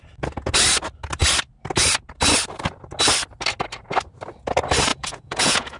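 Cordless drill/driver run in a rapid series of short trigger bursts, backing screws out of a plastic glove box.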